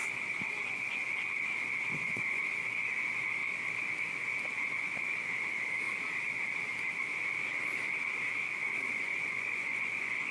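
Crickets chirping in a dense, steady night chorus, a continuous high-pitched trill.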